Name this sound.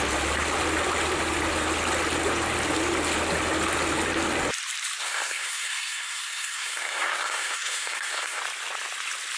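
stream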